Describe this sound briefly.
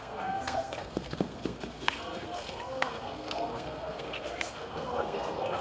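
Field hockey in play: sharp cracks of sticks striking the ball and clashing, amid players' short shouts and calls.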